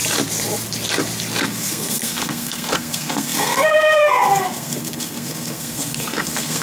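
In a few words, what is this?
goat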